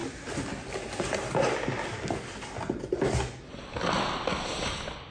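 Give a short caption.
Cardboard shipping boxes being handled and opened: flaps and packaging rustle and crackle.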